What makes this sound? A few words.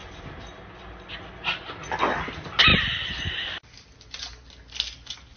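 dog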